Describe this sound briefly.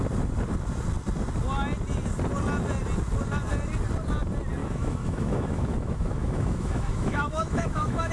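A Yamaha motorcycle being ridden: a steady rush of wind buffeting the microphone over the running engine and road noise.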